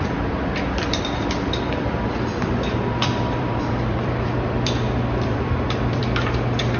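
Scattered light metallic clicks and clinks of a hand tool and parts being handled at the front of a bare engine block, over a low steady hum that comes in about halfway through.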